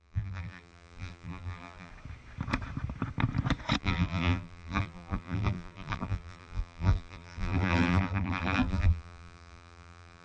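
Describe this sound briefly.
Handling noise from a carried action camera.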